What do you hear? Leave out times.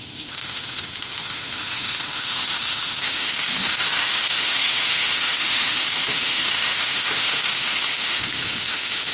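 Meat patties sizzling in a hot iron skillet.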